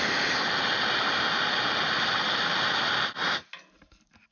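Gas torch flame hissing steadily while it heats a clogged grease zerk on a baler to soften old, hardened grease. The hiss cuts off abruptly about three and a half seconds in as the torch is shut off, and a sharp click follows near the end.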